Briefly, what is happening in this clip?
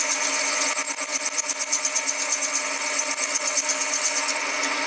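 Drilling machine running with a twist drill cutting into an aluminium casting, drilling out the old damaged threads to size for a helicoil insert: a steady motor hum under a high, scratchy cutting noise.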